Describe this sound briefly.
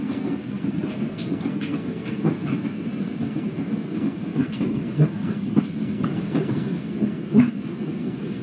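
Bombardier M7A electric commuter train running: a steady rumble of wheels on rail, with frequent irregular clicks and clacks and a faint steady hum that comes and goes.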